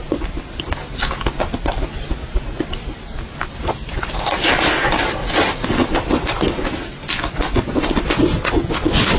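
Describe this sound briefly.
Close-miked eating sounds of blue mousse cake: chewing and small mouth clicks and smacks in several bursts, with short pauses between.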